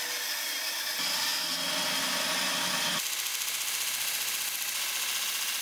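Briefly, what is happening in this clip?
Bandsaw running and cutting through a laminated hardwood bow riser.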